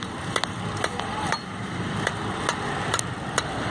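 Machete chopping the ends of a bundle of dry broom grass against a wooden log: about ten sharp chops, roughly two a second.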